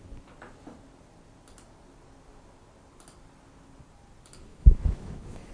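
A few faint clicks at the computer desk, spaced a second or more apart, then a low thump about four and a half seconds in.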